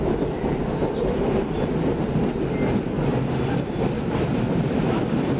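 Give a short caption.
Train running along the track, heard from inside the carriage: a steady, loud rumble of the wheels and running gear.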